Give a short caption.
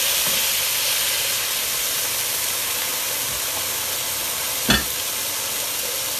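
A coiled beef Italian sausage sizzling steadily on a hot stone-coated griddle.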